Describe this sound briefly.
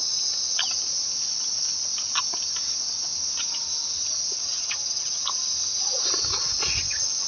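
Steady high-pitched chorus of insects trilling.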